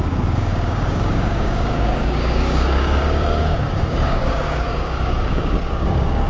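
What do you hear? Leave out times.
Motorcycle engine running under way through town traffic, with road and wind noise.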